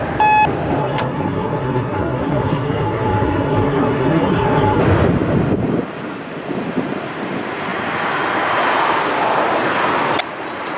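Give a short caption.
Double-stack intermodal freight cars rolling steadily over a steel girder bridge.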